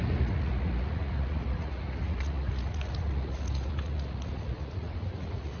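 Striped skunk eating peanuts and seeds from a plate: scattered small clicks and crunches, over a low rumble that fades away.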